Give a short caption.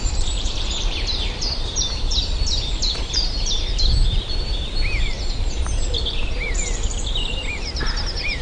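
Songbirds singing: phrase after phrase of rapid, high, repeated notes, sometimes overlapping, over a steady low rumble.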